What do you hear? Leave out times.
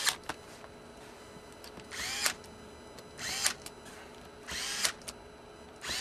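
Electric screwdriver driving the top-plate screws of an FX Impact airgun down in short runs, about six in all, each one whirring up in pitch and winding back down.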